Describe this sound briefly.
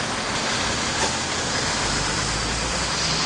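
Street traffic noise from cars and trucks queued and moving on a city street, among them a cement mixer truck.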